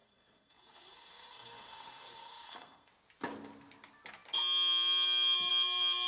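A hiss for about two seconds, a knock, then a loud, steady buzzer sounding for about three seconds: the FTC match timer's buzzer played through the field speakers.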